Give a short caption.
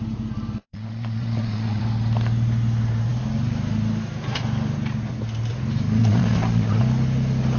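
Jeep Wrangler's engine revving under heavy load as it crawls up a steep slickrock climb, its pitch stepping up and down with the throttle.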